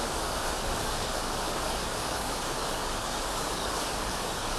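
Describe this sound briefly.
An electric fan running together with falling rain: a steady, even hiss that does not change.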